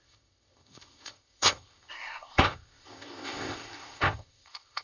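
Hard plastic clicks and knocks from van cup-holder compartments being pried open and handled, about five sharp ones, with a second or so of rummaging rattle near the middle.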